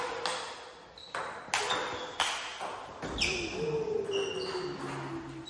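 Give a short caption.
Table tennis rally: the celluloid-type plastic ball clicks off the rackets and the table in quick exchanges. The clicks echo in a large hall.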